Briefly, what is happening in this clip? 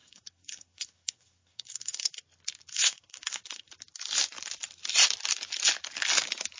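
A hockey card pack's wrapper being torn open and crinkled by hand. A few light clicks come first.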